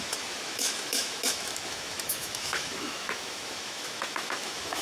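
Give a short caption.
A metal spoon clinking and scraping against a stainless steel bowl while stirring thick dumpling batter.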